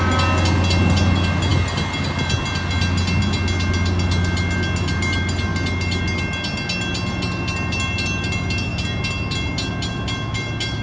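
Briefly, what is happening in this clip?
A diesel-hauled passenger train, led by an EMD GP7 or CF-7 diesel locomotive, rolls past over a grade crossing.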